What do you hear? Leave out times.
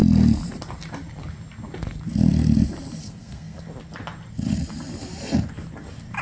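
Nano American bully puppies nursing from their mother.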